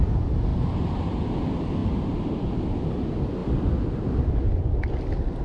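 Ocean surf washing up the beach and swirling around the feet in the shallow wash, a steady rush of water, with wind buffeting the microphone.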